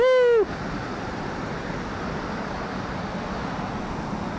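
Steady rushing of a small waterfall cascading over rocks. A person gives one short, loud shout near the start.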